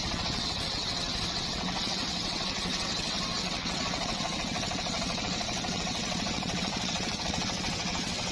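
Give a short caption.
Engine-driven homemade circular saw ripping lengthwise through a log. It gives a steady high-pitched cutting hiss over the low, even running of the engine.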